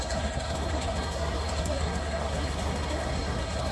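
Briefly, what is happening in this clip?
ScotRail Class 158 diesel multiple unit idling, its underfloor diesel engines giving a steady drone with a steady higher whine over it.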